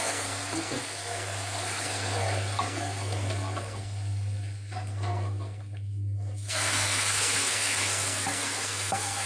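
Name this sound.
tadka sizzle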